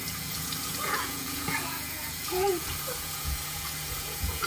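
Bathroom sink tap running steadily into the basin.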